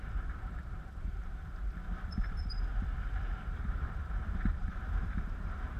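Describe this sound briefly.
Steady rumble of a dog-drawn rig's wheels rolling over a gravel forest track, with wind on the microphone.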